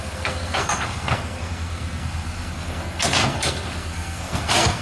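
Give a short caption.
Excavator's diesel engine running steadily, with sharp metallic knocks and clanks from the machine now and then.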